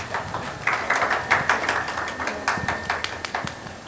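Brief, soft applause: scattered hand claps from a few people, thickening about a second in and dying away just before the end.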